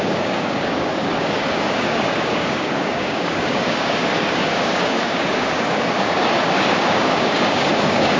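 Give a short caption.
Pacific surf breaking and washing up the sand at the water's edge.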